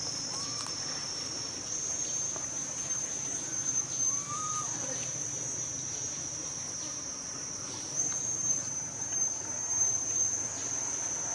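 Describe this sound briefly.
Steady high-pitched drone of an insect chorus, shifting slightly in pitch a few times.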